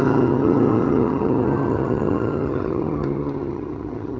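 A 50cc Dax-style motorcycle's single-cylinder engine running, its revs falling slowly and the sound fading as the bike slows down.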